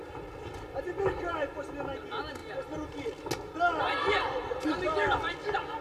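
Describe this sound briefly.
Men's voices calling out over arena crowd noise during a kickboxing bout, with a few sharp thuds of punches and kicks landing.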